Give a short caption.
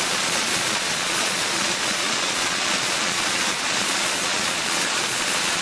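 A waterfall rushing: a steady, unbroken sound of falling water.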